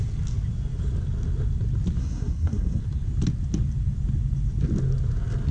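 Car driving: a steady low rumble of road and engine noise, with a couple of light clicks about three seconds in.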